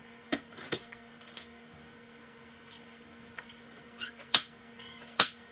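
Pneumatic brad nailer firing brad nails into wood facing strips: several sharp pops, the two loudest near the end. Between the shots come a few short, high, squeaky rising sounds, over a steady low hum.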